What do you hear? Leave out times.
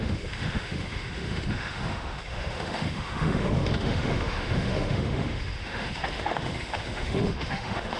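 Mountain bike descending a dirt singletrack at speed: wind rushing over the microphone, tyres rolling over dirt and loose stones, and frequent knocks and rattles from the bike over bumps.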